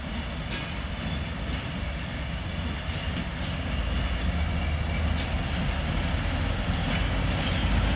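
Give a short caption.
2M62U twin-section diesel locomotive approaching and passing, its two-stroke diesel engines running with a low rumble that grows steadily louder.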